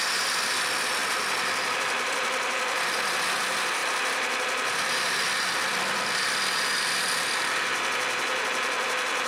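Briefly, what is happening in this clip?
Milling machine with a sharp 3/4-inch solid carbide end mill taking a face cut across the iron-alloy base of a Parker bench vise: a steady, even cutting noise.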